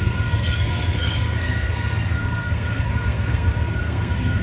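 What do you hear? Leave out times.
Freight train of tank cars rolling past: a steady heavy low rumble of wheels on rail.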